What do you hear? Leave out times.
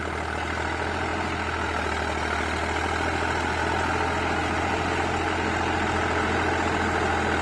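Deutz-Fahr Agromaxx 50 hp tractor's diesel engine running steadily while pulling a rotavator through the field. It grows gradually louder as the tractor comes closer.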